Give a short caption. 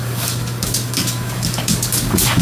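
Puppies' claws clicking and pattering on a tiled floor as they scamper and play, with a few louder knocks, over a faint steady hum.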